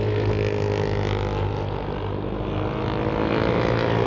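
Race motorcycle engines running at high revs as the pack rides on through the corner: a steady, many-toned engine note with no impact sounds standing out.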